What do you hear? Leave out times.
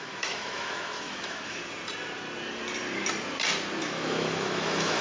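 A motor vehicle drives past.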